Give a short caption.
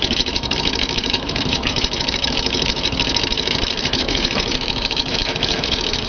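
Small homemade magnet motor running steadily, its rotor turning past a homemade reed switch made from old transformer parts and paper clips. It makes a fast, even mechanical clatter.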